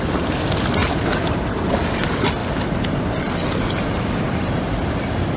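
Steady rushing noise of flowing river water, with a few faint clicks.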